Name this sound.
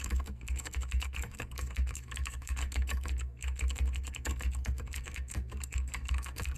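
keyboard typing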